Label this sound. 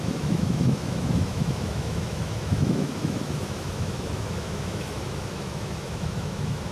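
wind noise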